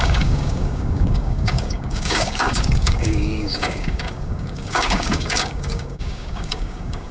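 A hooked bass thrashing and splashing at the surface beside the boat as it is landed, in two short bursts about two and a half and five seconds in, over a steady low rumble of wind on the microphone.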